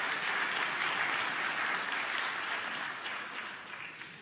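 Congregation applauding, the clapping fading away over the last second or so.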